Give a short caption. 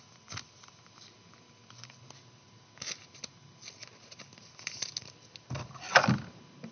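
Trading cards and foil pack wrappers being handled: quiet, intermittent rustling and crinkling in short clusters.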